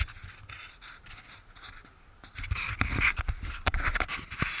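Close rustling, scraping and knocking right at an action camera worn by a cyclist sitting in dry grass, mixed with what sounds like hard breathing; it grows louder and busier about halfway through.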